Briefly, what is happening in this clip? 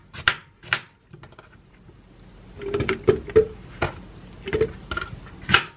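Kitchen knife cutting fresh figs, an apple and kale leaves on a wooden cutting board: irregular sharp knocks of the blade striking the board.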